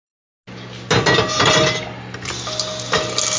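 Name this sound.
water tap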